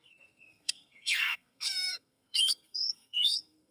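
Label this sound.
magpie-robin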